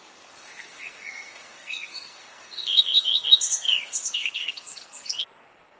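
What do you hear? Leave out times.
Wild songbirds singing.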